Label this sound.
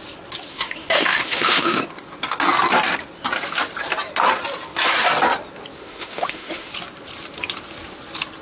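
pots and pans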